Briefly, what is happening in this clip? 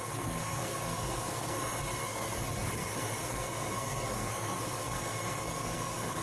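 KitchenAid Ultra Power stand mixer running steadily, its motor giving an even hum with a steady whine, as it beats a thin cake batter while nut flour is added.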